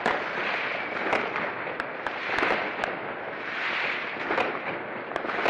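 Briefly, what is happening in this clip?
Many fireworks going off at once.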